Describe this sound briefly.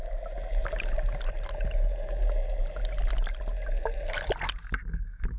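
Water gurgling and rushing against a GoPro Hero 3's waterproof housing held under the surface, with knocks and bumps from handling and a steady hum heard through the water.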